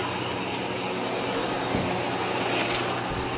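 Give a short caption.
Kenmore upright vacuum cleaner running steadily on carpet, with short sharp crackles now and then as it sucks up crunchy debris.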